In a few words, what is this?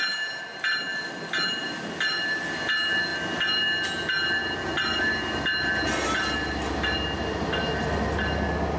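freight train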